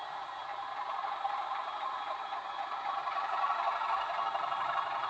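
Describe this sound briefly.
Model diesel locomotive running along a model railway layout.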